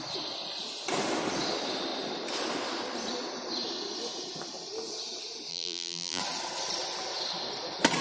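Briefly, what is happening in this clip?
Badminton rally.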